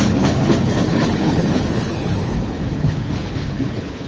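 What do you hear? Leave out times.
Union Pacific freight cars rolling past at speed: a continuous rumble with wheels clicking over the rail joints.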